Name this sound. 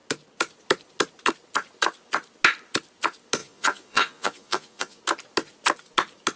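knife chopping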